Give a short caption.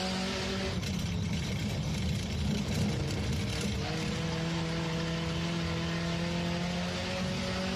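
Race car engine at full throttle, its pitch climbing slowly as it pulls.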